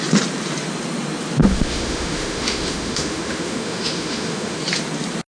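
Scattered light clicks and knocks of a knife being handled, with one sharp knock, the loudest sound, about one and a half seconds in. The sound cuts off abruptly near the end.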